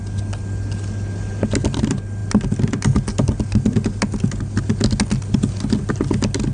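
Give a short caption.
Typing on a computer keyboard: a run of quick, uneven keystrokes with short pauses.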